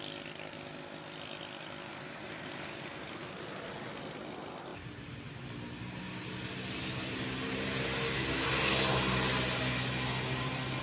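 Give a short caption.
A motor vehicle engine running steadily.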